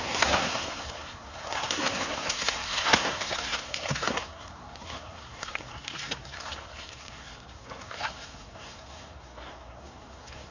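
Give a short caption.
Springer spaniels splashing in pond water.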